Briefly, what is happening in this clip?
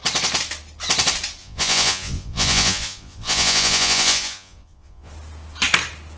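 G&G CM16 Raider airsoft electric gun (AEG) firing on full auto in short bursts, its gearbox cycling rapidly.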